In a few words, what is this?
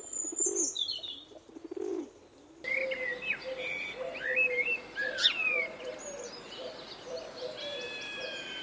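pigeon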